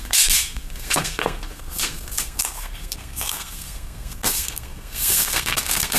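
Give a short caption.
Plastic cat-snack packaging being handled, crinkling and crackling, with dense irregular clicks and rustles that thicken in busier stretches.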